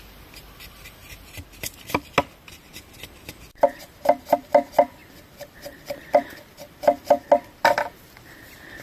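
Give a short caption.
Machete blade striking bamboo on a bamboo log.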